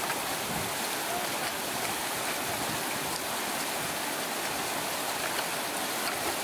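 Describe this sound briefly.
Shallow mountain brook running over rocks: a steady rush of water, with a few faint clicks.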